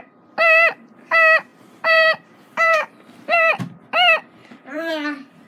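Alarm tone beeping over and over, the same rising-and-falling beep about one and a half times a second. Near the end the beeping stops and a drawn-out groan falls in pitch.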